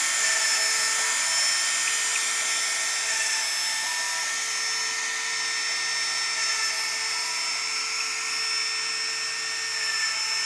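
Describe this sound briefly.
Dremel rotary tool running at high speed as a CNC mill spindle, drilling through holes in a copper-clad circuit board: a steady whine with several high tones.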